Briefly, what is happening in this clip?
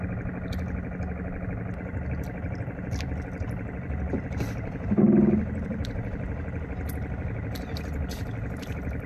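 A steady low hum with an even pulsing texture, like a motor running at a distance.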